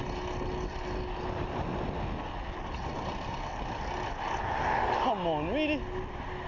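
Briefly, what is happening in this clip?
Wind rushing over a GoPro Hero 3 camera mic on a moving road bicycle, mixed with tyre noise on tarmac.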